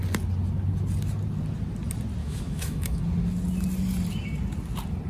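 Small hand trowel digging into stony garden soil: a few scattered scrapes and clicks of the blade against soil and pebbles, over a steady low hum.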